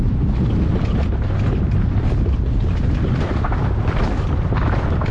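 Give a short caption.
Wind rumbling and buffeting on a helmet camera's microphone at speed, with constant clattering and knocks from a mountain bike rattling down a rough dirt trail.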